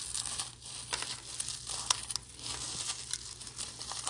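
A freeze-dried oyster being crushed to powder between gloved fingers: faint, soft crumbling with scattered tiny crackles. It breaks up very quietly.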